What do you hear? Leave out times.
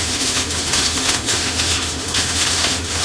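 Aluminium foil crinkling in a continuous, irregular crackle as hands fold and crimp it into a sealed parcel.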